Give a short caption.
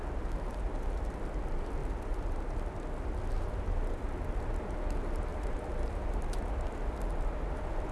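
EP1-series electric locomotive hauling a passenger train, approaching with a steady low rumble of wheels and running gear.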